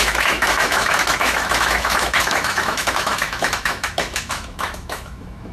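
Applause from a small group of people clapping their hands, thinning out and stopping about five seconds in.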